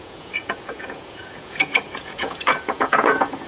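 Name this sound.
hand tool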